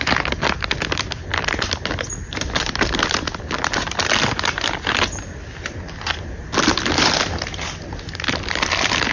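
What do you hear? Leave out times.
Plastic film and bags crinkling as mixer-grinder jars and parts are handled and unwrapped.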